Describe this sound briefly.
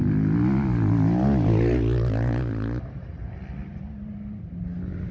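Dirt bikes ride a motocross track, their engines revving up and dropping back through the gears.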